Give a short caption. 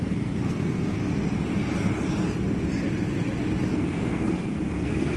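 Several go-kart engines buzzing steadily as the karts lap the circuit, the note swelling a few times as karts pass closer.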